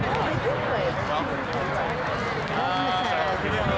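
Several people's voices calling out on the beach, one louder call held for about a second near three seconds in, with a few sharp taps of a Spikeball rally scattered through.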